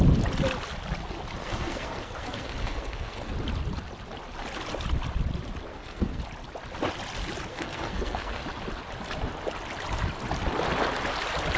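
Wind gusting over the microphone with sea water lapping around a small boat, plus a few faint knocks; the gusts grow stronger near the end.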